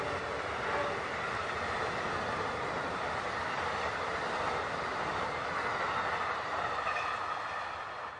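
Amtrak passenger train's cars rolling past on the rails, then drawing away; the level drops near the end as the last car goes by.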